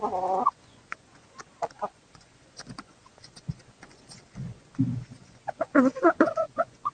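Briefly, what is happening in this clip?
Chickens clucking.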